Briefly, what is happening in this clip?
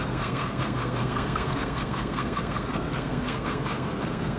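An artist's paintbrush working oil paint onto the painting surface, the bristles scratching and rubbing in a rapid run of short, repeated strokes.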